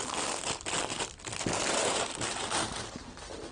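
Clear plastic bag crinkling and crackling as a folded cloth garment is worked out of it, loudest for the first three seconds and then quieter.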